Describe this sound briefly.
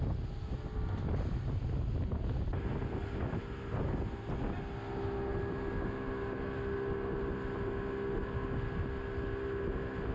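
Small fishing boat running fast across open water.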